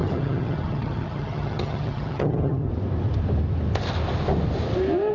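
A 1-metre diving springboard bangs as the diver takes off about two seconds in, and the diver's entry into the water is heard a second and a half later, over the steady low rumble of an indoor pool hall. A voice calls out near the end.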